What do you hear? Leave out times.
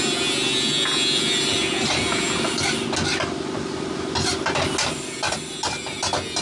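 Stir-frying in a stainless-steel wok.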